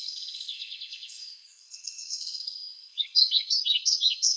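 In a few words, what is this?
tractor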